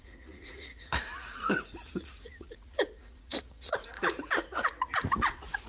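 A person laughing in a quick run of short bursts, about three a second, in the second half.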